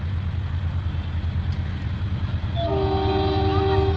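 A low steady rumble, then about three seconds in the air horn of an approaching Pakistan Railways GE RGE-24 diesel locomotive starts sounding a steady multi-note chord, held through the end. The horn sounds like a GMU-30's.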